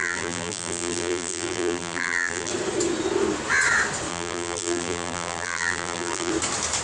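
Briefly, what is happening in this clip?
Birds calling.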